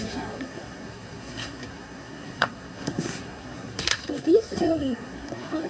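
A girl's voice making a few short vocal sounds without clear words, near the start and again about three and a half seconds in, with a few sharp clicks from objects being handled in between.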